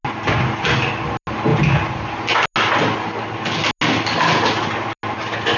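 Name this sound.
crayon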